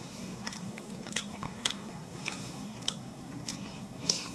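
A person chewing a mouthful of soft pastry: faint wet mouth clicks and smacks, about one or two a second.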